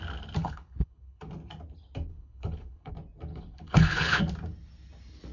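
Milwaukee Fuel brushless cordless driver spinning, driving a light switch's mounting screw into the box, then stopping just under half a second in. A few light clicks of handling follow, and the driver runs again briefly about three and a half seconds in.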